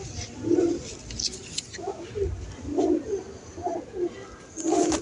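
Domestic pigeon giving a run of faint, low coos, repeated about once a second, with a few faint clicks among them.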